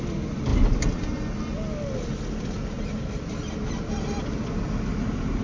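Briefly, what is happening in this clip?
Tractor engine running steadily under way, heard from inside the cab.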